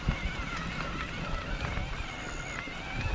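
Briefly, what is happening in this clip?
Mountain bike riding a dirt trail: rumble of tyres and wind on the microphone.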